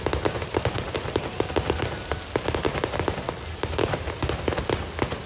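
Fireworks bursting at close range: a rapid, irregular run of sharp bangs and crackles, several a second.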